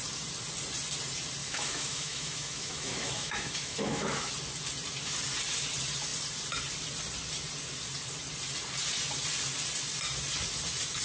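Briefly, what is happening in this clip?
Fried rice frying on low heat in a frying pan with a steady, gentle sizzle as it is stirred and broken up with a spatula. A few sharp knocks of the spatula against the pan.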